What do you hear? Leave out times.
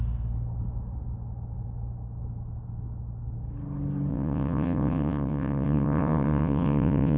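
Cessna 182P's piston engine and propeller running as the plane taxis away.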